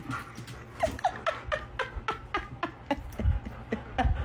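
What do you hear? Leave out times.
A person laughing hard in quick repeated bursts.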